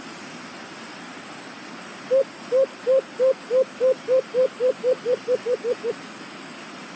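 White-eared brown dove (alimukon) calling: a series of about fourteen deep hoots that start about two and a half seconds in, speed up and fade out. A faint steady hiss of forest background lies underneath.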